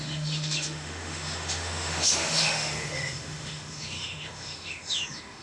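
Birds chirping again and again in short, quick calls over a steady low hum, with one sharp click about two seconds in.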